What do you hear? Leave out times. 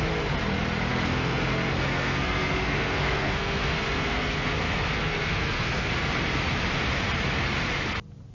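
2013 Camaro SS 1LE's 6.2-litre LS3 V8 at full throttle on a timed acceleration run, heard from inside the cabin.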